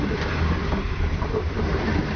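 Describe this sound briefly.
Railway cars rolling past close by: a steady rumble and rattle of steel wheels on the rails.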